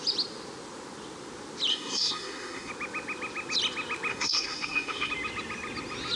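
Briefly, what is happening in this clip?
Blue tits calling: quick high chirps and thin calls.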